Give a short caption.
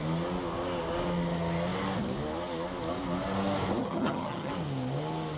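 Yamaha SuperJet stand-up jet ski engine running hard under throttle, its pitch rising and falling again and again as the throttle is worked.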